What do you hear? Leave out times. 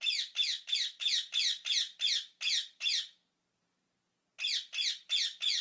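Rose-ringed parakeet screeching.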